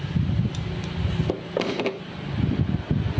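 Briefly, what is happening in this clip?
Cloth and foam padding rustling as they are handled, with a few light clicks, over a steady low machine hum.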